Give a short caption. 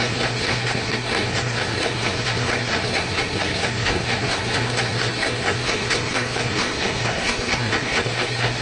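A small motor running steadily.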